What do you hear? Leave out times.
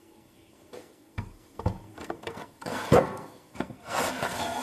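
Wooden parts knocking and clattering as the bird-feeder frame is fitted over its wooden post.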